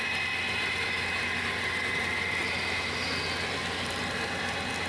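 HO-scale model freight train running past, a steady mechanical running noise with no distinct clicks.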